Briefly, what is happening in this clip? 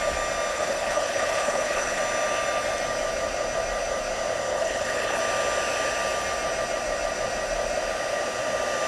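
Stampin' Up! heat tool (a handheld craft heat gun) running steadily, blowing hot air to dry wet watercolour paper: an even rush of air with a steady whine over it.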